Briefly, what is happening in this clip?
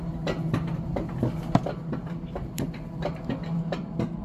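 Alpine coaster sled being hauled up the lift section of its steel track: a steady run of clattering and clacking over a low steady hum.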